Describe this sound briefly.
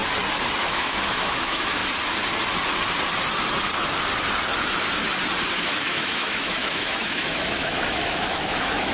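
Howling wind.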